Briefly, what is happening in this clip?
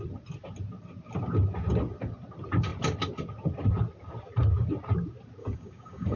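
Fishing boat rocking at sea: irregular low thumps and knocks of water and hull.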